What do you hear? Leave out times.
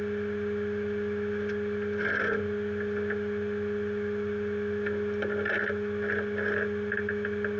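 A rollback tow truck's engine running steadily at an unchanging speed, with a few short clanks and knocks now and then.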